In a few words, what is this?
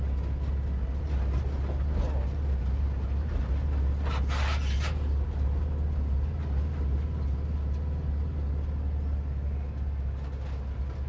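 van engine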